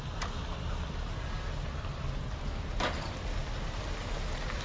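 Steady low rumble of a Yutong coach's diesel engine as the bus moves slowly at close range. Two sharp clicks come through, one near the start and one about three seconds in.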